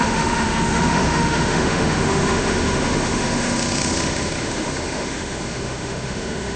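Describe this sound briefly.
Unimog 416's diesel engine idling steadily while its air compressor fills a tire.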